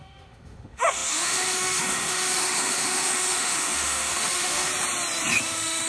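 An electric motor starts suddenly about half a second in and runs steadily with a loud whirring noise.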